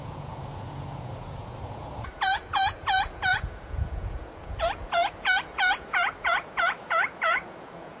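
Wild turkey yelping: a run of evenly spaced yelps, four, then after a pause of about a second nine more, about three a second.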